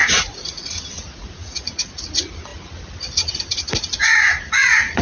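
A crow cawing: two harsh caws near the start and two more about four seconds in. Faint clicks of a knife peeling a potato come in between.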